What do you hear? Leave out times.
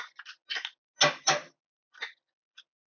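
Chopped fresh parsley being scraped from a bowl into a small saucepan with a utensil: a dozen or so short, irregular scrapes and rustles.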